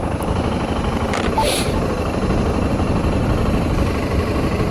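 Wind and road noise of a motorcycle riding along, with its engine running underneath as a steady rumble. A short hiss comes about one and a half seconds in.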